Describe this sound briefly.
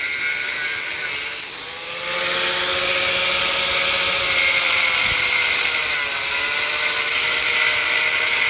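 Angle grinder running with a steady high whine while its disc grinds at a steel post set in concrete.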